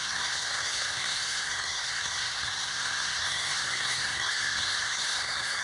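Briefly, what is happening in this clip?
HO scale Broadway Limited Paragon 4 GE ES44AC model locomotive running, giving a steady, fast mechanical rattle from its drive and wheels.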